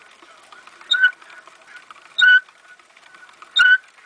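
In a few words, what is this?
hamster wheel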